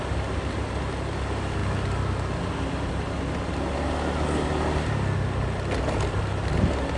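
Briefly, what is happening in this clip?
Motor scooter engine running steadily as it rides along a paved street, its note shifting slightly up and down, with road and wind noise.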